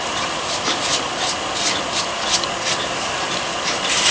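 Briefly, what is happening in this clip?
Acrylic filler being worked by hand into a crack on a concrete statue leg: faint rubbing with irregular scratchy ticks.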